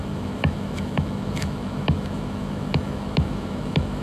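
Stylus tip tapping on a tablet's glass screen while handwriting: about eight short, sharp taps at uneven intervals.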